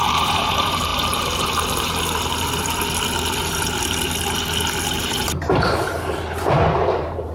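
A refrigerator door water dispenser runs water into a glass with a steady pour that cuts off abruptly about five seconds in. Two thumps follow.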